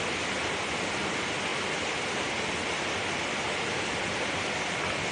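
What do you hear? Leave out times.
Steady rushing noise of running water, even and unbroken throughout.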